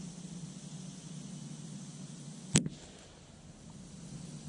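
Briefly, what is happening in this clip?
A single shot from a Ruger 10/22 .22 LR semi-automatic rifle with a Kidd barrel.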